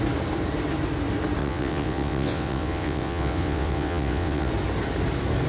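Diesel-electric locomotive idling at the platform: a steady rumble with a low hum. A few faint short ticks come in the middle.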